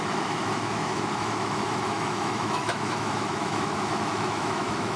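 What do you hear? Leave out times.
Claas Lexion 460 combine harvester running steadily while unloading grain through its auger spout into a trailer, a constant mechanical drone.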